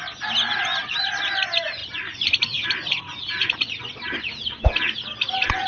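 A brood of Chinese Silkie chicks peeping continuously: many rapid, high chirps overlapping throughout. Two sharp clicks sound near the end.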